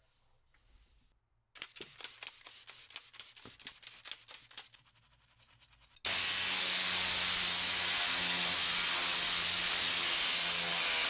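A detailing brush scrubbing a tractor floor pedal in quick back-and-forth strokes. About six seconds in, a loud, steady rush of air with a low hum under it starts suddenly from a powered cleaning tool, then cuts off abruptly.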